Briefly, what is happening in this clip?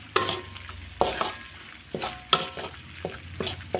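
Metal spatula scraping and tapping against a wok as a spice paste fries in oil, with a steady sizzle underneath.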